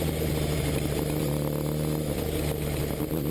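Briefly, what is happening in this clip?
Kawasaki ZX-10R inline-four sportbike engine running under way at moderate revs, with wind rush.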